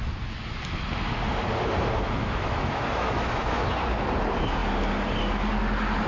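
Wind buffeting the microphone of a moving camera, mixed with road traffic; a steady low hum runs through the second half.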